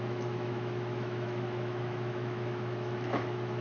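Steady electric hum of a running pedestal fan's motor, with one short tap a little after three seconds in.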